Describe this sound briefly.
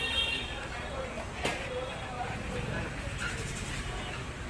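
Busy fuel-station forecourt.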